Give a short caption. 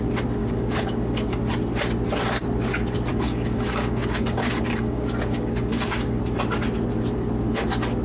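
Crisp romaine lettuce leaves rustling softly as they are laid by hand into a plastic container, with scattered light clicks and crinkles over a steady low hum.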